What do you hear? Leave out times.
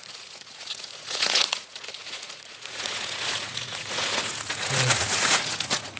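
Plastic packaging crinkling and rustling in irregular bursts as a black plastic shipping mailer is torn open and clothes in clear plastic bags are pulled out.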